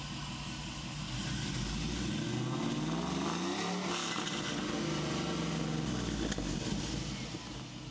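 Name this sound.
truck exhaust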